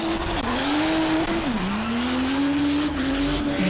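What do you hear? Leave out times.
A drift car's engine revving in quick surges over and over as its tyres skid and squeal.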